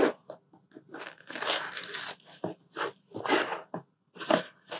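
Cellophane wrap being slit with a small craft knife and torn off a cardboard box, in a run of short, irregular rips.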